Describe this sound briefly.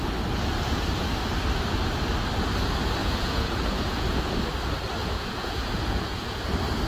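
Steady, continuous rush of water pouring over the American Falls at Niagara Falls, even and unbroken throughout, heaviest in the deep low end.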